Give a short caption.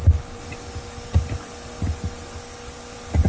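Scattered soft low thumps, some in quick runs of two or three, over a faint steady electrical hum.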